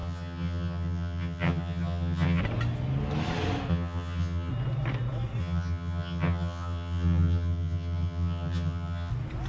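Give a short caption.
Engines and exhausts of modified cars running with a steady low drone as they drive out slowly one after another.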